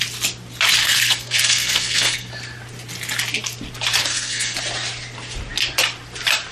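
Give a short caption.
Plastic Play-Doh tubs and their packaging being handled.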